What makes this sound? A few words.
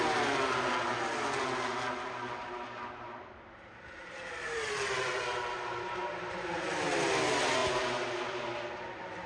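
racing motorcycle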